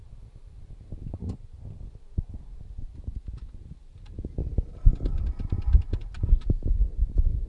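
Low, irregular knocks and rumbles of handling noise on the microphone, growing louder about five seconds in, with faint light ticking for a moment.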